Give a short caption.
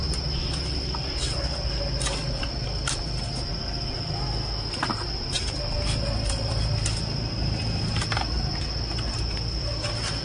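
Insects shrilling in a steady high tone, over scattered light clicks and knocks from green bananas being handled and stacked into a woven basket.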